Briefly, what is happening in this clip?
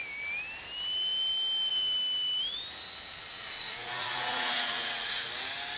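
Small brushless electric motor and propeller of an RC foam airplane whining in flight.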